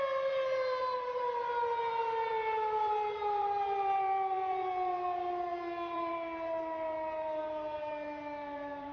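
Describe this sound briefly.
Federal Signal 2001-DC outdoor warning siren sounding the attack signal.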